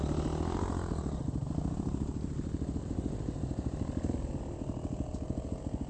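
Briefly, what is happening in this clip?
Trail motorcycle engines running close by, the revs rising and falling.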